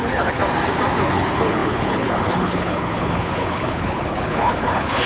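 Steady low engine rumble with traffic-like background noise and faint distant voices, and a short hiss near the end.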